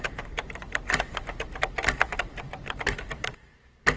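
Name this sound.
keyboard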